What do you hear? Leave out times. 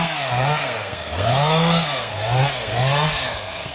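Two-stroke chainsaw revving in short blips again and again, dropping back to idle between them.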